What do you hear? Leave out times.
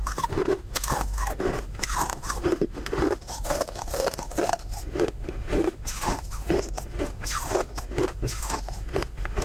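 Hard clear ice cubes being bitten and chewed, close-miked: a dense, unbroken run of sharp cracks and crunches.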